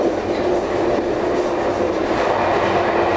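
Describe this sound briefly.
Amtrak Northeast Corridor Regional train running at speed, heard from inside its rear car: a steady rumble of wheels on rail under a constant hum.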